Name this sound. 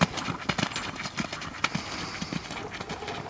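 horse hooves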